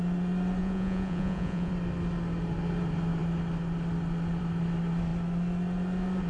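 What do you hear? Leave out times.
2020 Yamaha YZF-R6's inline-four engine under way.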